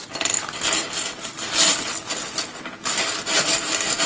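Clear plastic zip-lock bag crinkling and rustling as it is unsealed and tipped up, with the loose plastic cube pieces inside shifting against it.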